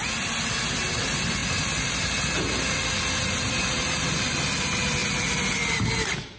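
Craftsman cordless drill running steadily under load, its motor whine held at one pitch, as it bores into the metal armrest frame. A knock comes just before it stops suddenly near the end.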